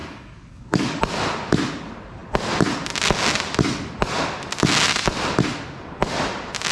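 Big Fireworks 'Dirty Deed' seven-shot 200-gram cake firing: a quick, irregular series of sharp bangs as the shots launch and burst overhead, with a hiss between the bangs.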